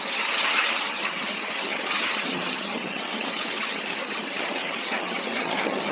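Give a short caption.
Heavy downpour in a storm.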